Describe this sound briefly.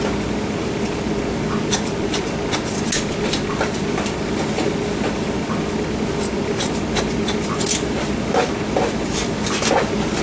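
Hair-cutting scissors snipping short sections of hair.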